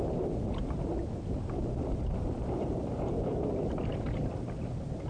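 Wind buffeting the microphone, a steady low rumbling noise, with a few faint small clicks.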